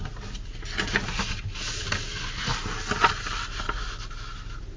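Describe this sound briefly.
Sheet of paper being folded and creased by hand: faint, scattered rustling and rubbing as fingers press and slide along the folds.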